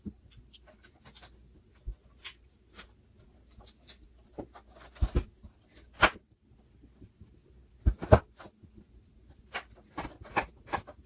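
Chef's knife cutting through a smoked sausage and knocking on a wooden cutting board: irregular sharp taps, a few each second, with a busier run of cuts near the end.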